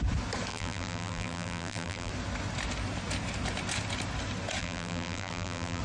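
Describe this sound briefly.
Scattered light plastic clicks and taps as a toy tractor's front-loader arm, grab and wheels are handled and moved.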